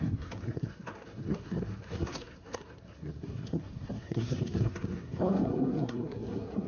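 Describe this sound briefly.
Yamaha 75 outboard motor running on a small fishing boat in choppy sea.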